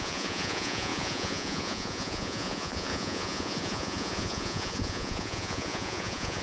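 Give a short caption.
Steady noise of heavy typhoon rain and surf washing over rocky shore ledges.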